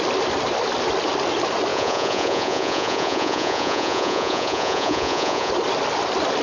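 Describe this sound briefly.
A shallow rocky creek trickling steadily over stones, an even watery rush.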